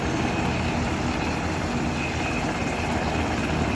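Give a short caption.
Sikorsky S-70 Black Hawk helicopter's twin turboshaft engines starting up on the ground: a steady high turbine whine over a rushing noise.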